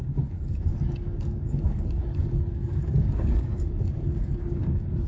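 Car driving slowly over a rough dirt and gravel lot, heard from inside the cabin: a low, uneven rumble of tyres and engine with a faint steady hum under it.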